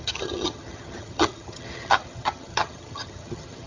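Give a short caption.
Palette knife working acrylic paint onto a stretched canvas, with light scraping and a dozen or so light, irregular clicks as the blade taps and drags across the canvas and palette.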